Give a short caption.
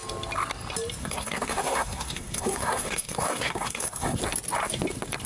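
Oiled hands kneading and pressing a stiff flour dough in a brass plate: a busy, irregular run of soft slaps, pats and small clicks.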